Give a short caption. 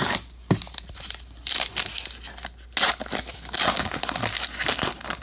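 A baseball card pack's foil wrapper being torn open and crinkled by hand.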